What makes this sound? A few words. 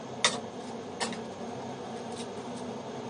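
plastic bag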